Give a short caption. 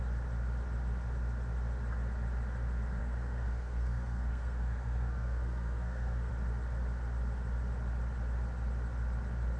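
A steady, unchanging low hum with a faint high tone above it, like a running motor or electrical hum.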